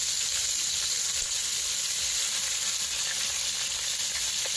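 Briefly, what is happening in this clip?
Turmeric-coated pieces of mrigal carp sizzling as they fry in hot oil in a kadai.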